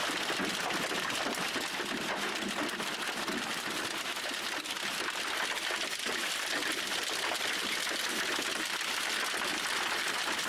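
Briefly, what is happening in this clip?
Hailstorm with rain: hailstones and rain pelting down on grass in a dense, steady hiss of countless small impacts.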